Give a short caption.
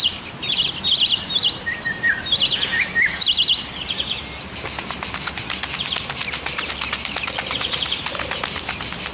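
Countryside nature sound.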